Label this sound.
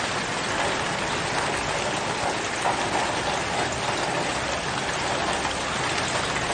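rain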